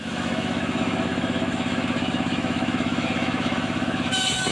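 Engine of a portable circular sawmill running with a fast, even pulsing beat. Near the end a steady higher-pitched ringing comes in over it.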